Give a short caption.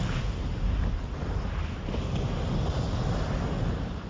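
Landing craft running through heavy sea, a loud wash of waves and spray against the hulls.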